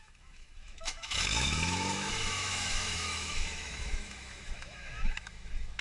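Portable fire pump engine suddenly revving up about a second in, its pitch climbing and then holding at high revs, with a loud rushing hiss over it. A sharp click comes just before the run-up.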